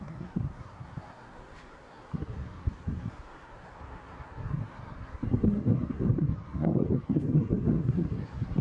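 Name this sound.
wind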